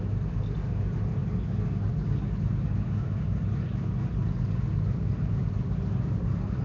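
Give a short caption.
An engine running steadily with a low, unchanging rumble.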